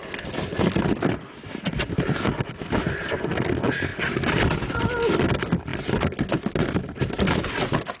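Continuous muffled rustling, bumping and scraping from a camera being jostled and covered, with short snatches of muffled voice.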